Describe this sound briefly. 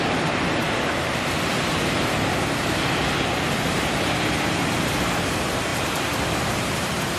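Airbus A350-941 with Rolls-Royce Trent XWB engines at takeoff thrust: a steady, loud rush of jet noise as it accelerates down a wet runway, lifts off and climbs away.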